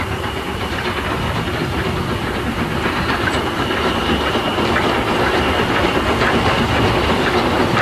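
LSWR O2 0-4-4T steam tank locomotive approaching with its train, growing gradually louder, with a steady hiss of steam. Sharp clicks of wheels over rail joints come more often near the end.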